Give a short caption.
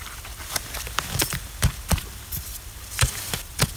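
Sharp clicks and light knocks of thin wooden painting boards and a small wooden paint box being handled and set out, about seven of them scattered through.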